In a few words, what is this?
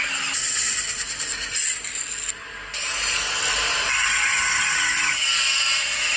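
power saw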